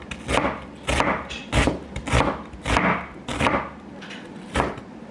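Chinese cleaver slicing a red onion on a wooden cutting board: about eight slow, even chops, roughly one every half second, the last after a short pause about four and a half seconds in.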